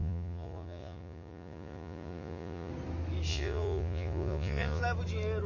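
Truck engine droning steadily inside the cab while driving, easing off about half a second in and picking up again about two and a half seconds in. A man's voice talks over it in the second half.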